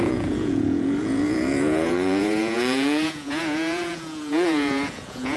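Yamaha RX King two-stroke single-cylinder motorcycle engine, carburettor set rich, pulling under acceleration with its pitch climbing steadily for a couple of seconds. It then dips and gives two short throttle blips, the pitch jumping up and falling back.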